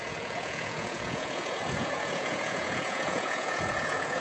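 Fire engine's motor running as the truck rolls slowly past, a steady engine sound that grows slightly louder as it draws near.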